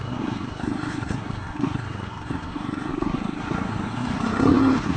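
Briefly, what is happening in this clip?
Adventure motorcycle engine running under way on a dirt track, heard from the rider's seat.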